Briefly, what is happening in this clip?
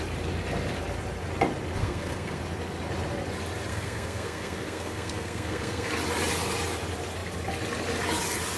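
Chicken pieces frying in spice paste in an aluminium pot, stirred with a wooden spatula: a sizzle that swells and fades with the stirring, and a few sharp knocks of the spatula against the pot. This is the chicken being browned in the masala (kosha).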